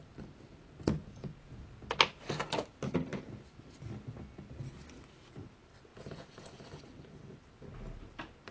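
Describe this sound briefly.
Scattered small clicks, taps and scrapes of hands handling a small metal enamel paint tin, its lid and a paintbrush on a tabletop.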